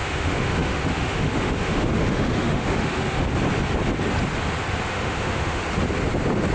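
Wind buffeting the microphone: a rough, steady rumble with no clear machine tone in it.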